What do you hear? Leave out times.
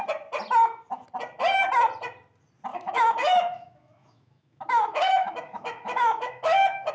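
Chickens clucking in runs of rapid clucks.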